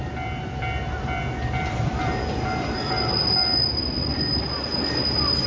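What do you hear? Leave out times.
JR West 105 series electric commuter train pulling into a station, its wheels and running gear rumbling low on the rails.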